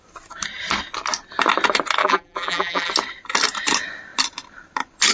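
Small metal clicks, taps and scrapes of a precision screwdriver working at a screw in an opened hard drive's head-actuator assembly, metal parts knocking lightly against the drive's case. A sharp click about five seconds in is the loudest.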